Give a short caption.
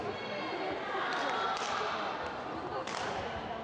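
Badminton rackets striking a shuttlecock in a rally.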